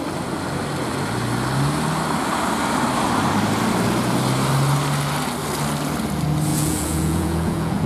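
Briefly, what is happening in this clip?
A Trolza-5265.08 'Megapolis' trolleybus pulling in to a stop, over the steady noise of tyres and passing traffic on a snowy road.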